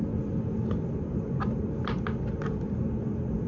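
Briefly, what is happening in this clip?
Steady low room hum with scattered faint clicks and light taps from small makeup items being handled, such as a pen-style liquid eyeliner.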